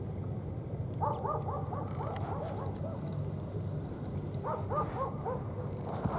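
Distant animal calls: two quick runs of short yelping notes, about a second in and again about four and a half seconds in, over a faint low steady rumble.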